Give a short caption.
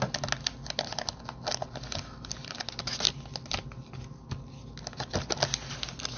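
An NBA Hoops Premium Stock mega box being unpacked by hand: its wrapped card packs crinkle and the cardboard rustles, with many quick irregular clicks and taps.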